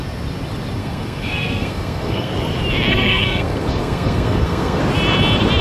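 A Galápagos sea lion pup calling for its mother: about four short, high-pitched calls, the strongest a little past halfway, over a steady low rumble.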